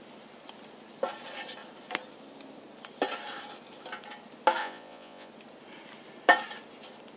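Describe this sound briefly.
Food frying in a cast-iron skillet over a campfire, with a faint steady sizzle.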